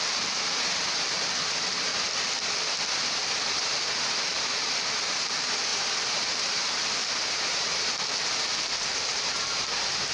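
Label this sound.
rain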